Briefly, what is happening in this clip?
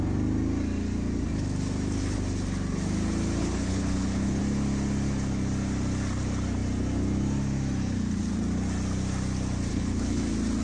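Kawasaki KVF 750 Brute Force ATV's V-twin engine running steadily as the quad rides along a dirt trail.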